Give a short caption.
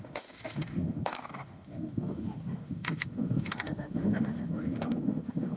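Semi-automatic pistol shots.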